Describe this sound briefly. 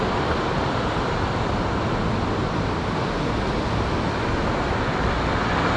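Steady outdoor background rush.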